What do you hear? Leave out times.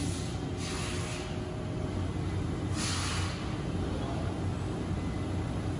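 Steady machine noise from a robot-tended CNC lathe cell, cut through by compressed air hissing.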